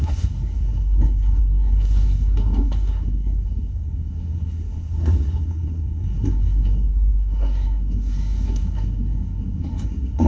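A 1930s Wertheim passenger lift travelling up the shaft on its single-speed drive: a steady low rumble with occasional clicks and knocks, and a burst of louder knocks near the end.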